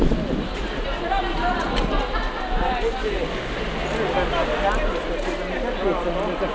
"Round Noon bells on Saturday with open market in the time of COVID19" Soundwalk
Chapter XVIX of Ascolto il tuo cuore, città. I listen to your heart, city
Saturday April 18th 2020. San Salvario district Turin, walking to Corso Vittorio Emanuele II and back, thirty nine days after emergency disposition due to the epidemic of COVID19.
Start at 11:55 p.m. end at 12:20p.m. duration of recording 35'30''
Files has been filtered in post editing to limit wind noise.
The entire path is associated with a synchronized GPS track recorded in the (kmz, kml, gpx) files downloadable here:
Torino, Piemonte, Italia, 18 April 2020, 11:55